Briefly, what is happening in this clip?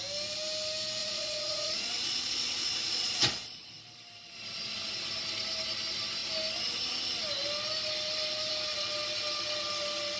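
Cordless drill on low speed boring a cobalt bit into a car's steel bumper reinforcement bar under firm pressure.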